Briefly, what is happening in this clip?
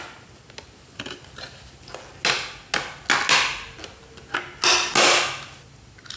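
Plastic pencil-case lids and latches clicking as they are opened.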